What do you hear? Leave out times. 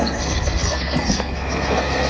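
Birds chirping over garden ambience.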